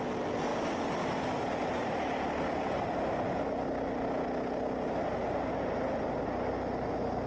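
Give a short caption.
Suzuki DR-Z400S single-cylinder four-stroke engine running under way.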